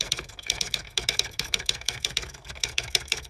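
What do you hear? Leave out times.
Typewriter being typed on quickly.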